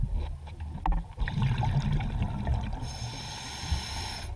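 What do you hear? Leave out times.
Scuba diver breathing through a regulator underwater.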